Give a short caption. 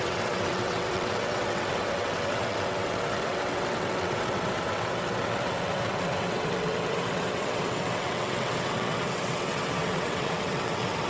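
Loram rail grinder working the rail.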